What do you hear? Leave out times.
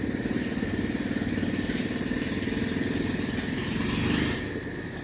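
A small engine.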